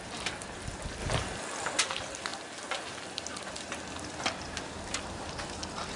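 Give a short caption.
Wood fire burning inside an old gas cooker converted into a wood stove: a steady crackling hiss with frequent sharp pops and snaps.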